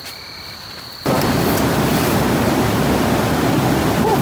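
A faint, steady insect trill, then about a second and a half in a sudden, steady rush of stream water takes over.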